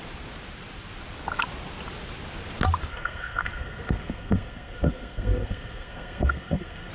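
A sharp splash-like knock just before two and a half seconds in as the action camera goes under the river surface, then a string of low, muffled thumps and water sloshing against the camera underwater.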